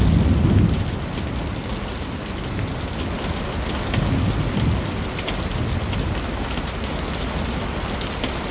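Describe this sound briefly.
Steady rain falling through a thunderstorm.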